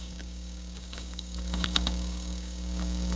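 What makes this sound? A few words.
mains hum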